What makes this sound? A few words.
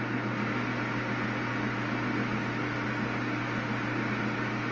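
lathe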